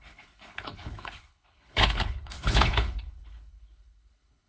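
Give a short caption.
Rustling and bumping handling noise.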